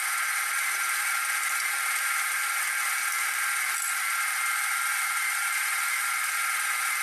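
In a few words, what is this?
milling machine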